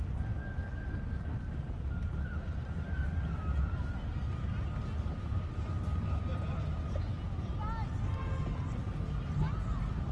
outside staircase, Dom / Hbf Köln - Sunday afternoon ambience
Sunday afternoon ambience, near Köln main station and Dom cathedral, on a big open staircase
(PCM D50, Primo EM172)
Cologne, Germany, 5 January 2014, ~13:00